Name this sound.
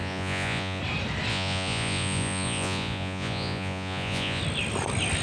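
birds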